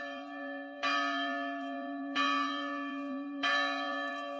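Church bell rung by hand, struck three times about every 1.3 seconds, each stroke ringing on over the last with a long steady hum beneath the brighter overtones.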